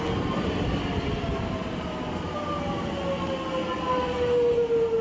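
Alstom X'Trapolis 100 electric train pulling into the platform and slowing to a stop. Its motor whine falls steadily in pitch as it brakes, over the rumble of the wheels on the track.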